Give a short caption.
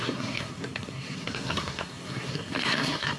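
A folded sheet of paper being unfolded and handled.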